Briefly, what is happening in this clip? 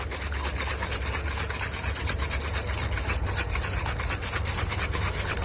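Steady low road-noise rumble, with faint rubbing and handling from a hand-held mite-wash jar of bees in alcohol being swirled.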